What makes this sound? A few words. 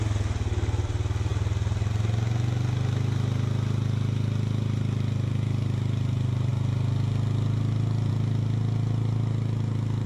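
ATV engine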